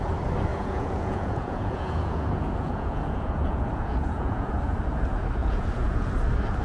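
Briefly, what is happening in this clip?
Steady rumble of road traffic on a multi-lane road and elevated expressway, a constant low noise with no single vehicle standing out.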